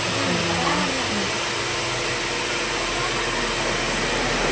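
Steady, even hiss of background noise with a faint steady hum underneath; a voice murmurs briefly in the first second.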